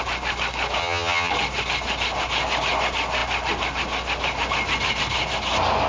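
Strip of cloth pulled quickly back and forth, shoe-shine style, across a mammoth ivory and ironwood knife handle to polish it: a faint, even rubbing of several strokes a second that stops near the end.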